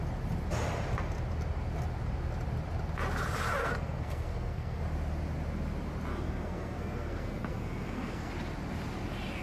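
Short scrapes and rustles of a gloved hand brushing dried mud and dry grass out of a spare tyre, the loudest about three seconds in, over a steady low background hum.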